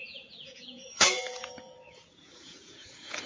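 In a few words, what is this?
air rifle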